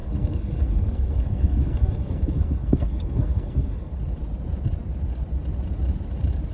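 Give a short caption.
A 4x4 vehicle driving slowly over a rough dirt trail: a steady low rumble with scattered knocks and clatters.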